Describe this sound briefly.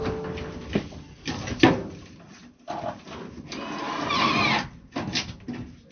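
Sheet-metal furnace plenum being tugged and worked by hand: irregular knocks, clanks and scraping rubs of thin metal.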